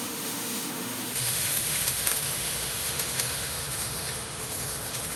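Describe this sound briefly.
Chicken and vegetables frying in a pan while a silicone spatula stirs them.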